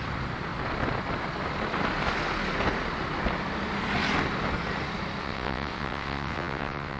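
Steady road and traffic noise heard while riding a motorcycle through busy street traffic of motorbikes and angkot minibuses, with a continuous low rumble. A vehicle rushes past close by about four seconds in.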